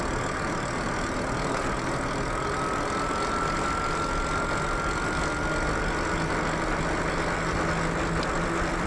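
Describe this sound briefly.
Lyric Cycles e-bike's electric motor whining as the bike pulls away from a near stop.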